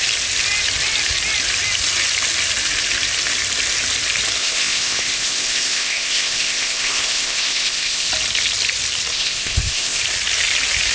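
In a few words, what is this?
frying oil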